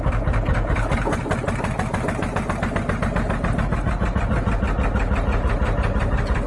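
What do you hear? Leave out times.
An engine running slowly and evenly.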